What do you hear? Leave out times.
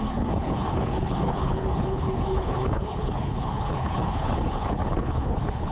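Wind rushing over the microphone of a camera on a road bike riding at about 26 mph: a steady, loud low rumble.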